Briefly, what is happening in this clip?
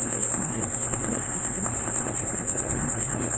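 Cricket chirping.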